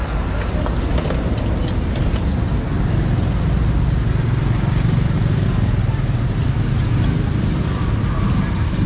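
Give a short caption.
Busy market-street traffic: a steady low rumble of vehicles with a few scattered clicks.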